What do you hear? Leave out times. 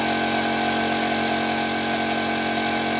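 Air compressor motor running steadily with a constant hum, supplying air to a paint spray gun.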